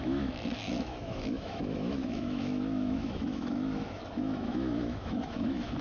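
Dirt bike engine revving up and down as the throttle is worked, the pitch rising and falling every second or so, with a steadier stretch in the middle.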